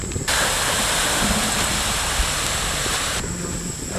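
Hot oil sizzling steadily as gram-flour sev deep-fries in the pan, a smooth hiss that starts suddenly about half a second in and cuts off shortly before the end.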